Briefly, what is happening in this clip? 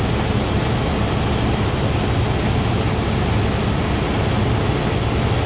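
Helicopter in flight heard from inside the cabin: a loud, steady low drone from the engine and rotor under a constant hiss of rushing air.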